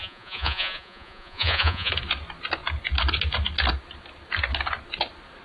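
Computer keyboard being typed on in quick runs of keystrokes with short pauses between them, as a terminal command is written and entered.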